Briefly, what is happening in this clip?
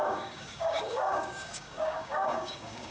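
German shepherd puppies yipping and barking.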